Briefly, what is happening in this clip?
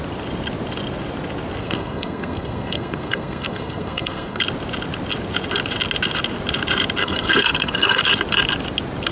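Close-miked scratchy ticks and clicks from a mating pair of small longhorn beetles (hosotora-kamikiri) on a twig.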